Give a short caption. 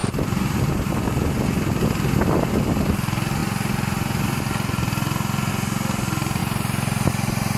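The engine of a hydraulic cold-paint road line striper running steadily, with a fast, even pulsing hum.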